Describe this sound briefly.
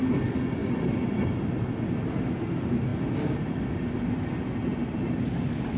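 DB Intercity coaches and their class 101 electric locomotive rolling past a platform, with steady rolling noise from wheels on rails.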